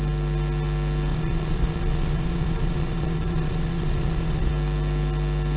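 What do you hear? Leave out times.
Steady electrical mains hum in the broadcast audio: a constant buzz with evenly spaced overtones that does not change.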